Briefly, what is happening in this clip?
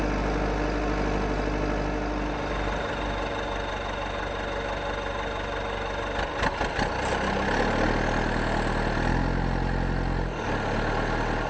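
Engine sound of a running heavy vehicle, steady.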